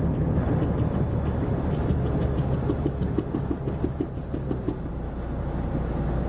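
Tracked armoured infantry fighting vehicle driving along a road, its diesel engine running steadily under a broad noisy rumble. A quick run of clicking or rattling, about five a second, comes through in the middle.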